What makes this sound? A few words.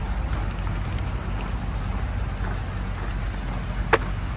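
tyre noise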